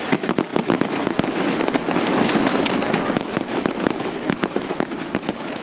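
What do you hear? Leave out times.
Fireworks display: aerial shells bursting in a dense, continuous barrage, many sharp bangs over a steady crackle.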